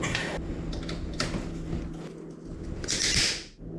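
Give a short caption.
A mountain bike dropper seatpost and saddle being handled and slid into the bike's seat tube: scattered clicks, scrapes and light rattles.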